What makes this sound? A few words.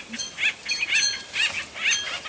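bird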